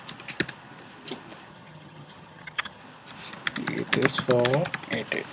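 Typing on a computer keyboard: irregular runs of keystroke clicks as a line of code comment is typed, busiest in the second half.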